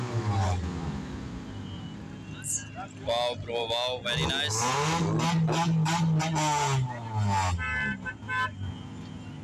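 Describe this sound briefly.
Car engine revving.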